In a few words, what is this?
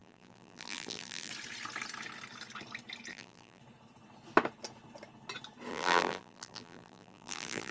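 water pouring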